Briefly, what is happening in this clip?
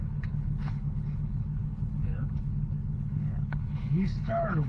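Vehicle engines idling in traffic, heard as a steady low rumble from inside a pickup truck's cab.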